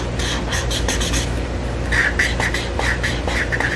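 Felt-tip marker scratching on paper as it colours in, in quick short strokes that come faster in the second half.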